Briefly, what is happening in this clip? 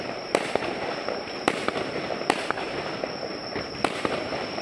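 Aerial fireworks display going off.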